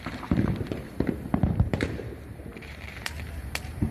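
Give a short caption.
Fireworks bursting.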